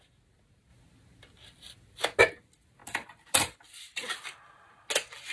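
Handling of a small cardboard product box after its seal has been cut with scissors: two sharp knocks about a second apart, then rustling and scraping as the box is opened.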